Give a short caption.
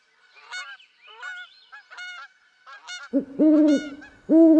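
Birdsong.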